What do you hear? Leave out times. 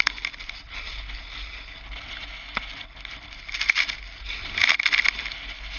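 Snowboard sliding over groomed snow, heard through a GoPro on a pole mount: a steady hiss of the board on the snow with wind rumbling on the microphone.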